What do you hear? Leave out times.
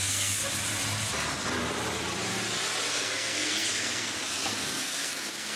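Diesel engines of racing trucks running at speed as several pass through a wet corner, pitch rising and falling, with the hiss of tyre spray off the soaked track.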